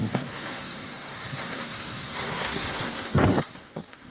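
Heavy rain and strong wind of a violent thunderstorm, a dense steady rushing hiss. About three and a half seconds in comes one brief, very loud blast, after which the sound drops quieter.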